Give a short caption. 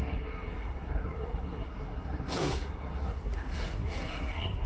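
Outdoor ambience with faint bird chirps over a steady low rumble on the phone's microphone.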